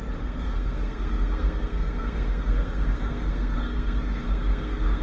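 Historic tram running along its tracks: a steady low rumble with an even running hiss over it, and no distinct knocks or signals.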